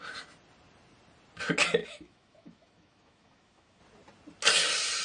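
A man's stifled laughter: a short cluster of laughs about one and a half seconds in, then a long breathy exhale near the end.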